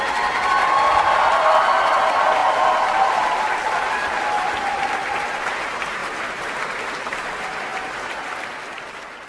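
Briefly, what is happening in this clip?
Large concert-hall audience applauding, with cheering voices over the clapping.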